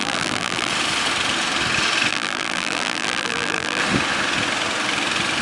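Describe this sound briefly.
Engines of motorised wooden outrigger fishing boats running as they power through breaking surf, over the steady wash of waves, with a few sharp knocks.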